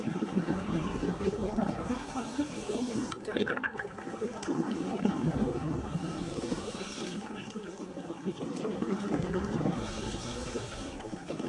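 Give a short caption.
Scuba diver breathing through a regulator underwater.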